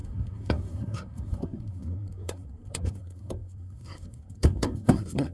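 Scattered clicks and knocks of hand tools and metal parts being worked under a car, with a cluster of louder knocks about four and a half seconds in, over a low steady hum.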